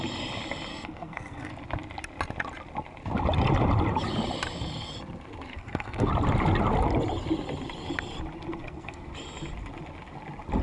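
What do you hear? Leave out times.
A diver breathing underwater from a hookah regulator fed by a surface air compressor.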